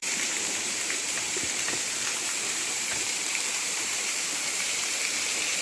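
Steady rushing water of a waterfall, a dense unbroken hiss. It cuts out for an instant just after the start.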